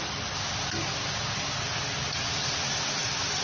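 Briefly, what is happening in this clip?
Dry pancit bato noodles and chicken being stirred in a hot pan, with a faint steady sizzle.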